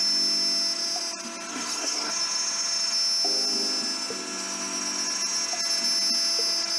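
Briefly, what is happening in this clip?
A Makita router on a DIY CNC milling aluminum: a steady high whine from the spinning cutter.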